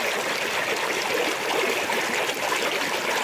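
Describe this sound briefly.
Shallow rocky river flowing fast over stones.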